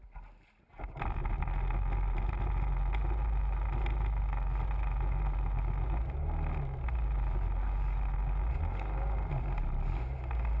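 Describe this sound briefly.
Sea-Doo personal watercraft engine and jet pump.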